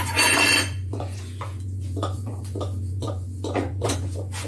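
Metal spoon stirring and scraping ghee-roasted coarse whole-wheat flour in a metal pan. A loud scrape comes about half a second in, then a run of short, softer scrapes, over a steady low hum.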